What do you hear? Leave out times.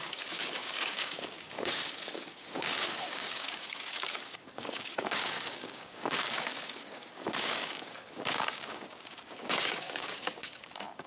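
Small parang from the Anika workshop chopping through thin shrub stems.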